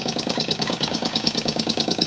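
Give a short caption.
Handmade model live steam engine with an oscillating (trunnion-mounted) cylinder, running steadily at an even speed: a fast, regular chuffing of exhaust steam with the clatter of its moving parts.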